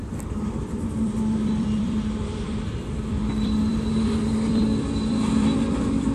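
Kansas City Southern de México freight train rolling past, its boxcars making a steady rumble with a held low hum, growing slightly louder.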